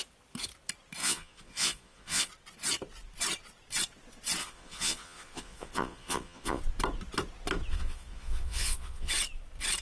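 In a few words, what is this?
machete scraping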